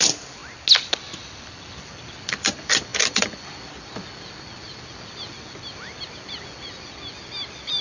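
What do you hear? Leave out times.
.22 LR bolt-action rifle firing.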